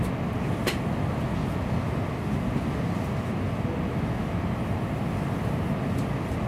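Steady running noise inside a Tokaido Shinkansen car: a low rumble with hiss as the train rolls along the track. A single sharp click sounds about half a second in.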